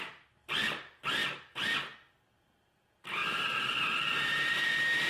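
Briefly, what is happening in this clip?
Hamilton Beach food processor blending a cheese ball mixture: a few short pulses of the motor.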